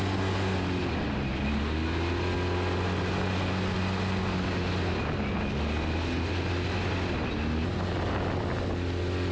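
Polaris RZR 800 side-by-side's twin-cylinder engine running while driving, its pitch falling and climbing again several times as the throttle is let off and reapplied. The engine has just had its worn rod bearings replaced.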